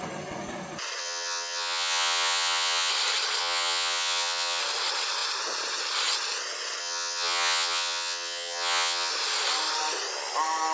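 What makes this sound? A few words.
blow torch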